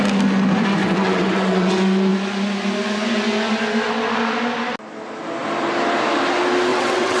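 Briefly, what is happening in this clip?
The Vanwall Vandervell 680 hypercar's Gibson GL458 4.5-litre V8 racing past at speed, its pitch climbing as it accelerates through the gears and falling sharply on downshifts, over several passes.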